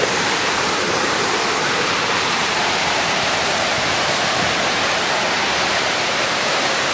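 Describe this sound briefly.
Waterfall pouring into its plunge pool: a steady, even rush of falling water that does not let up.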